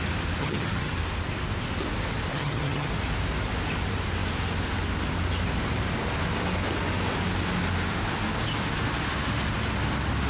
Zuoying, Kaohsiung - Environmental Noise
In the park, Rode NT4+Zoom H4n
左營區 (Zuoying), 高雄市 (Kaohsiung City), 中華民國, 3 March 2012